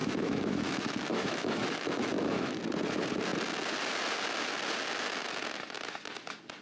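A 100-shot, 30mm firework cake assortment firing rapid shots and bursts, followed by the crackling of its silver crackler tips. The crackle thins to scattered pops and fades out near the end.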